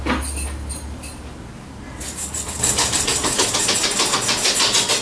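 Gas stove's spark igniter clicking rapidly and evenly, about four or five clicks a second, starting about two seconds in.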